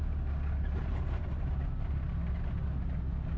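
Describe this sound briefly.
Side-by-side UTV's engine and drivetrain running steadily as it drives over rough field ground, heard from inside the enclosed cab as a loud low rumble.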